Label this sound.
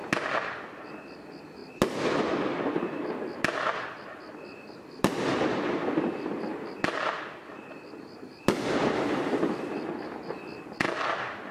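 fireworks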